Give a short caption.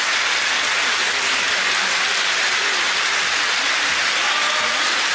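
Large concert-hall audience applauding: a dense, steady clatter of many hands clapping.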